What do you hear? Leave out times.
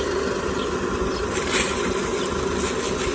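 A steady mechanical hum like an engine running, with a few short clicks over it.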